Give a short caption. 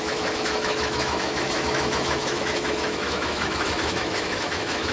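Generator-driven fodder chaff cutter running steadily, a rapid rhythmic machine clatter with a steady hum.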